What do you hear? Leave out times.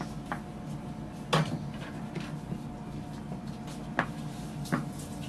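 Scattered knocks and taps as hands and a rolling pin press fondant over a cake and bump the stone counter, about seven in all, over a steady background hum.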